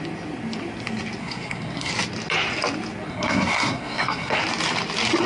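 Handling of a boxed motorcycle mobile-phone holder kit: plastic packaging crinkling and small parts clicking and knocking in a cardboard box, a string of short clicks and rustles starting about one and a half seconds in.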